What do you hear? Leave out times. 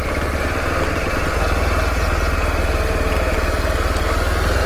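Motorcycle engine running steadily at low speed on a slippery, muddy track, with an even, unbroken beat and no revving up or down.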